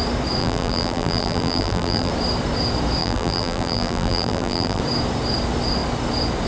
Woodbine Ave, East York, ON, Canada - Crickets, late evening.
Common field crickets, with a brief intervention from a passing aeroplane.
29 August 2022